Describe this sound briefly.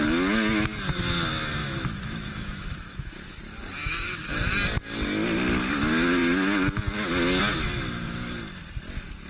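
Motocross bike engine heard from a camera mounted on the bike, revving up in rising sweeps again and again as it accelerates, dropping back between them, with a few brief cuts in the sound.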